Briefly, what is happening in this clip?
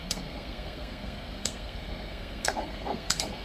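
Computer mouse clicking: about a dozen short, sharp clicks at irregular intervals, some in quick pairs.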